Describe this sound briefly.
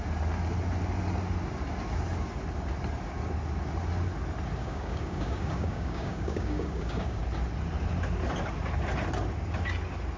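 Heavy diesel engines of dump trucks and a bulldozer running steadily.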